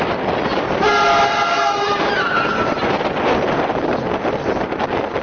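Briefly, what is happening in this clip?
DEMU commuter train running.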